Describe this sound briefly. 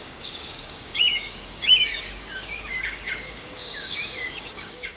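Several songbirds singing and chirping together.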